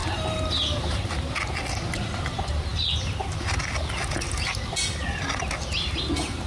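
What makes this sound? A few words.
bird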